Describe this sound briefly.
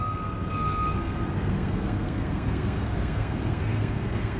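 Reversing alarm on construction machinery, beeping in a steady on-off pattern in three spells.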